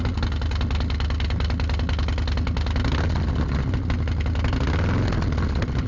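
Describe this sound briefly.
Harley-Davidson V-twin running through a freshly fitted aftermarket exhaust.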